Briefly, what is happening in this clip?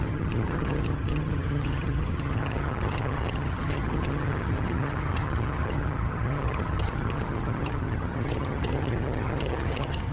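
Busy street traffic heard from a bicycle-mounted camera: a steady rumble of road noise.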